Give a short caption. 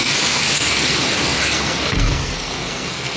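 Hailstorm: a dense, steady rattle of hailstones striking hard surfaces, with sharp clicks from single stones throughout.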